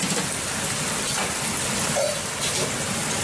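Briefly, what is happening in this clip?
Pork pieces sizzling in a thick, bubbling sauce in a frying pan over a gas burner, a steady hiss as the sauce reduces to a glaze. Now and then metal tongs click lightly as they turn the meat.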